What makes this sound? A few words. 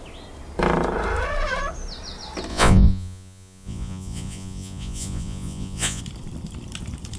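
door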